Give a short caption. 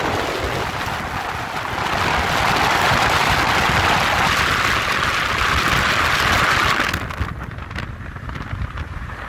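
Wind and road noise of a car driving, a steady rush with low rumble and hiss.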